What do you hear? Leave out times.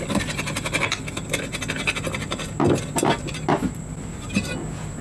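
Metal parts of a bench grinder being handled during disassembly: the housing and electric motor knocked and clinked, with some scraping.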